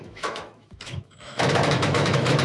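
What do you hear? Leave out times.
Cordless drill driving two screws into a dryer's sheet-metal frame bracket.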